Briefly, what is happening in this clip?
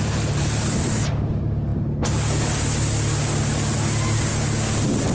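Motorboat engine running steadily at speed under the rush of its churning wake and wind buffeting the microphone, while towing inflatable tubes.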